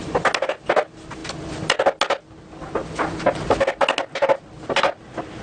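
Mallet tapping a breadboard end down onto the tongue on top of an ash panel to seat it: a series of sharp knocks, often in quick pairs, a second or so apart.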